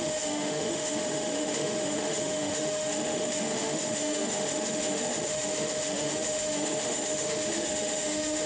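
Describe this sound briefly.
Chromatix CMX-4 flashlamp-pumped dye laser firing repeatedly.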